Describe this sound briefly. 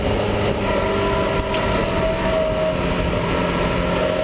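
Ministock speedway race car's engine heard from inside the cockpit, running hard and rising and falling in pitch over and over as the driver accelerates and eases off around the oval.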